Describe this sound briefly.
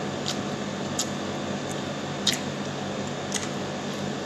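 A person eating rice and pork adobo by hand: scattered short, sharp clicks of chewing and of fingers picking at a plate, over a steady low hum.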